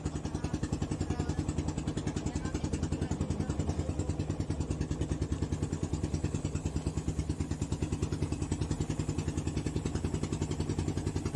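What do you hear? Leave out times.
Small engine of an outrigger fishing boat running steadily at a constant speed.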